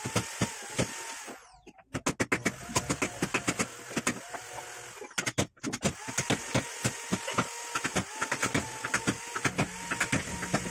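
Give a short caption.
A wood chisel being struck into timber by hand.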